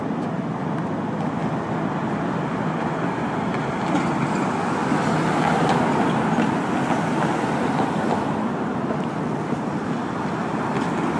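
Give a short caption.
Street traffic noise: a steady wash of passing vehicles with a few sharp clicks.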